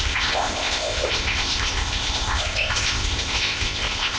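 Hands kneading and squeezing a moist, crumbly sattu filling in a stainless-steel bowl: a steady crackly rustle with many small scattered clicks and scrapes against the steel.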